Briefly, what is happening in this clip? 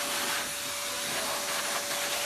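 Pet grooming blower dryer running steadily through its hose nozzle: a constant rush of air with a steady whine, blowing dry a wet parrot's feathers.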